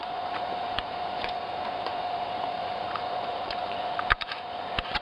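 Laptop running as it boots: a steady whine over a faint hiss, with a few light clicks near the end.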